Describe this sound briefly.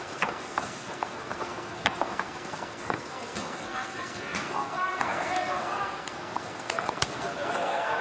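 Boxing-arena crowd.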